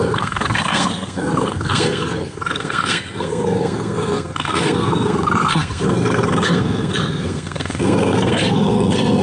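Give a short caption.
Dogs growling in play while tugging on a rope toy: a continuous rumbling growl that rises and falls, with scattered small clicks.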